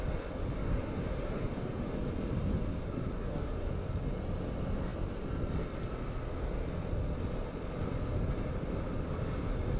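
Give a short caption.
Wind rushing over the camera microphone while riding a Yamaha Gear 50 cc scooter at a steady pace, with the engine and road noise running underneath as a loud, steady rumble.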